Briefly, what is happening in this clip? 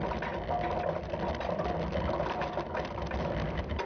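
Metal crucible pouring rig rattling and clattering as it is moved while still holding the glowing crucible.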